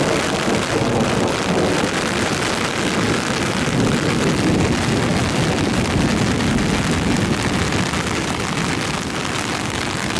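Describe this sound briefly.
Heavy rain falling steadily.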